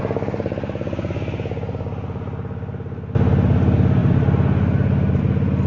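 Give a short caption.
An engine running steadily with a fast, even pulse.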